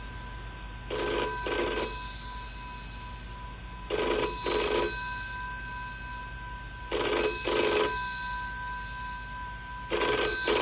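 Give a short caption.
A telephone ringing in the British double-ring pattern.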